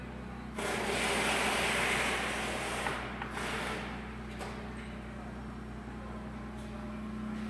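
Steady low hum inside a car cabin. From about a second in, a loud rushing hiss runs for two seconds and fades out by four seconds, and a few light clicks follow.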